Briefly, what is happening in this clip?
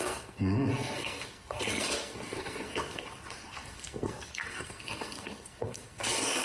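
Close-miked mukbang eating: a man slurping and chewing sour-and-spicy glass noodles.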